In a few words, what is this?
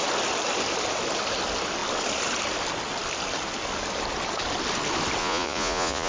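surf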